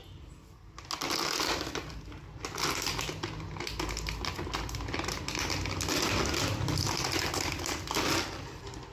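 A plastic Bingo! Mad Angles snack packet crinkling and crackling as it is pulled and torn open by hand, with a louder burst of rustling about a second in.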